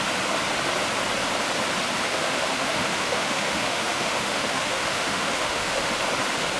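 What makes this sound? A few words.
waterfall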